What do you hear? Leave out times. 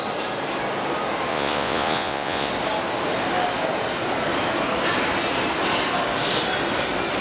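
Loud, steady rumble of a busy railway platform dominated by train noise.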